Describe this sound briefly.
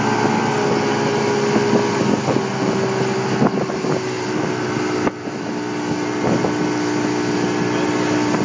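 Motorboat engine running steadily at speed, with wind on the microphone and occasional knocks.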